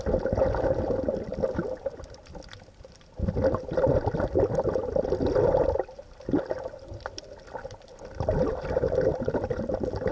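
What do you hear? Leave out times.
Water sounds from a swimmer on the reef.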